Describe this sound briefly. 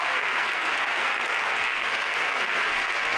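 An audience applauding with steady clapping.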